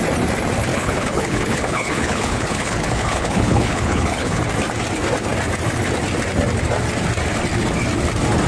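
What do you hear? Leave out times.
Twin-shaft industrial shredder's hooked rotors chewing through wooden planks and a metal wheel rim: a loud, steady grinding with dense crackling and snapping throughout.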